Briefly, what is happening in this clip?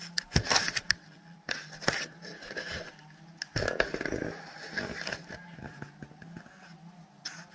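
Handling noise: scattered clicks, knocks and scrapes as a camera is repositioned and things are moved about on a workbench.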